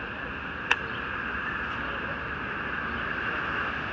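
A single sharp click about a second in, a blitz chess move being made: a piece set down on the stone table or the chess clock button pressed. Under it is steady outdoor city background noise.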